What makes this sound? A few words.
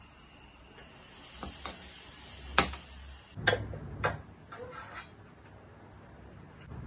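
cling wrap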